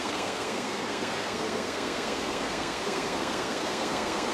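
Steady rush of water from a brook running high after heavy rain.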